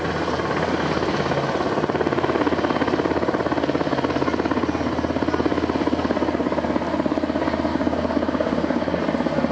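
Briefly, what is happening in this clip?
NH90 twin-turbine military helicopter flying past overhead: steady rotor and turbine noise with several humming tones running through it.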